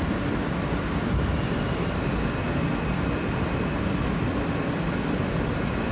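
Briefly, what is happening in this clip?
Steady rumble and hum inside an R160 subway car.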